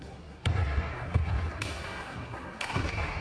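Table tennis rally: the celluloid ball clicks sharply off the bats and table, mixed with heavy thuds of the players' footwork on the hall floor. A thin high squeak is heard in the last second.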